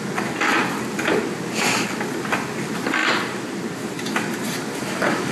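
Scattered light clicks and knocks of a plastic toy cement mixer truck being handled and bumped on a hardwood floor, the two loudest about half a second in and about three seconds in.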